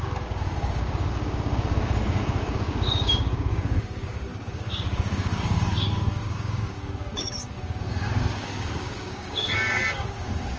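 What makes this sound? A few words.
road traffic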